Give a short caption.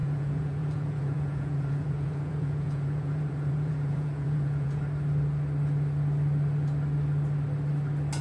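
A steady low motor hum, such as a fan running, with a few faint clicks.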